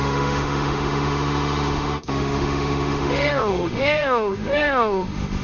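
A man singing while riding: a long held note, then a warbling run that rises and falls three times. Underneath, a Yamaha Mio Sporty scooter's engine runs steadily.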